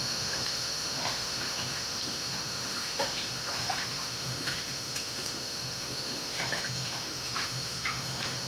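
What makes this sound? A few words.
water tap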